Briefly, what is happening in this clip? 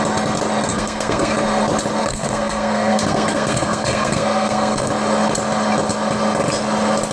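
Suntec Wellness hot-air popcorn maker running.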